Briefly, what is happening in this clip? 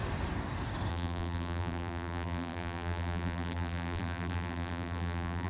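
Steady low outdoor rumble, like distant traffic, with faint scattered high ticks over it.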